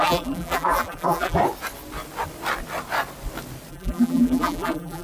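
Marker pen writing on a whiteboard: an irregular series of short strokes and squeaks as letters are drawn.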